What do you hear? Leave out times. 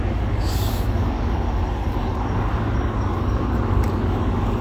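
Diesel semi-truck engine idling, a steady low rumble with a constant hum.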